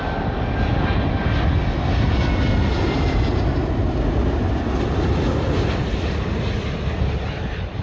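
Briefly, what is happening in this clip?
Airbus A350-1000 airliner's Rolls-Royce Trent XWB jet engines on final approach with gear down, the noise building from faint to loud as it passes low overhead. At its loudest a whine slides in pitch above the roar.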